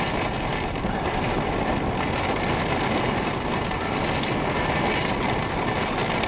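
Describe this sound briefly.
Heavy rain falling on an RV's roof and windows, heard from inside: a steady, dense patter with no letup.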